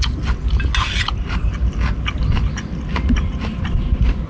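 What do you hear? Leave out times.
Close-up eating sounds: a person chewing and crunching a mouthful of rice noodles and raw vegetables, with many small clicks of cutlery on the plate.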